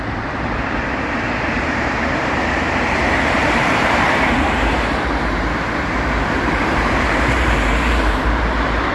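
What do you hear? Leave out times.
Road traffic: a steady wash of car tyre and engine noise, swelling and easing as cars pass one after another.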